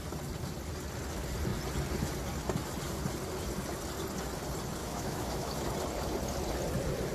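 Pedal-powered rail bike rolling along the railway track: a steady rushing noise of steel wheels running on the rails.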